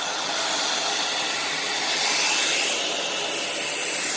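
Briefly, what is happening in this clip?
Handheld hair dryer running steadily with a faint high whine, blowing on wet acrylic pour paint to spread it across the canvas.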